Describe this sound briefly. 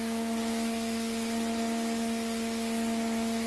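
Pressure washer running steadily: a constant motor-and-pump hum under the hiss of the water jet blasting black algae off stone paving.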